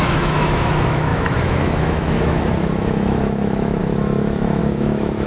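Road traffic with a motor vehicle's engine running close by, a steady low hum that grows stronger from about two seconds in.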